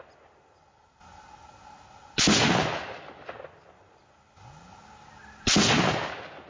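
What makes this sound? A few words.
rifle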